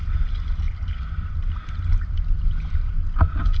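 Wind buffeting the microphone as a low, unsteady rumble, with faint water sound beneath it.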